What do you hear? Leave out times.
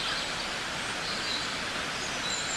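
Nature ambience.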